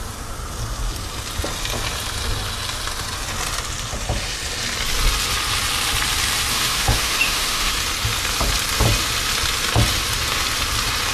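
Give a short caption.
Diced spiced potatoes and halved cherry tomatoes sizzling in a frying pan.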